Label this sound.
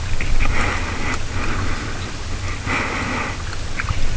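kayak paddle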